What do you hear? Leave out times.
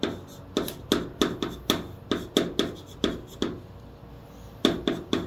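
White chalk in a holder writing on a green chalkboard: quick runs of sharp taps and short scrapes, one per stroke of each character. The runs come in bursts with brief pauses between characters.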